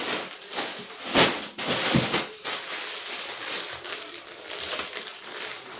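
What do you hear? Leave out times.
Plastic packaging bags crinkling and rustling as they are handled and a plastic pouch is pulled open.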